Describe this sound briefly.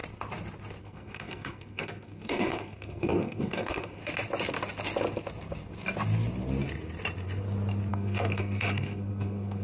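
Plastic cling film and a plastic shopping bag crinkling and rustling as food bowls are wrapped and packed, with light clicks and knocks of handling.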